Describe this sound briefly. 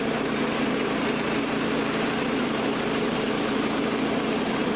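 Kohler Command Pro 14 hp single-cylinder gas engine on a Woodland Mills HM130MAX band sawmill, running steadily under load while the band blade cuts along an ash log. The sound is loud and even.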